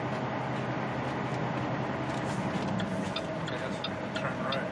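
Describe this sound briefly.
Semi truck's diesel engine and road noise heard inside the cab with a steady hum.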